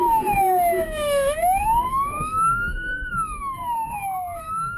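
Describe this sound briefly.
Fire engine siren wailing.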